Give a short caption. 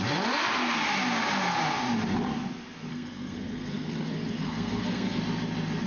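Aston Martin Vantage engine revving through a de-catted exhaust, with a cross pipe fitted in place of the secondary catalytic converters.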